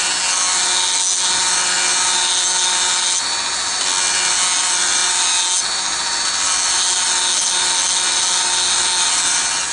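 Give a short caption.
Handheld rotary tool with a small sanding drum running at steady high speed and sanding a wooden piece: a constant motor whine, with the sanding hiss swelling and easing as the drum is pressed on and lifted off the wood.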